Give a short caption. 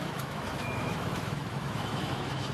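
Mee goreng frying in a charcoal-fired wok, with a metal spatula scraping and tapping the pan, over a loud, steady low rumble.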